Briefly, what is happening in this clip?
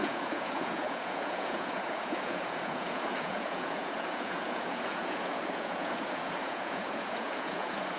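Shallow river running over a rocky riffle: a steady rush of flowing water.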